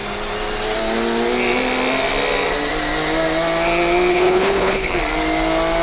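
Calsonic Skyline R32 GT-R Group A race car's twin-turbo RB26DETT straight-six accelerating hard, its pitch climbing steadily, with an upshift about four and a half seconds in and the engine pulling up through the next gear.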